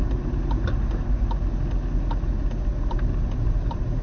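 A car's turn-signal indicator ticking steadily, a little more than once a second, over the engine and tyre rumble heard inside the cabin.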